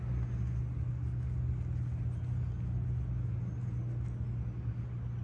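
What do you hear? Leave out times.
A steady low engine hum that holds unchanged throughout.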